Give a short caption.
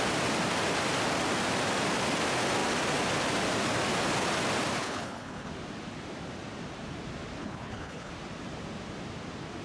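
Glacial meltwater river rushing over rapids and boulders, a loud steady rush of water.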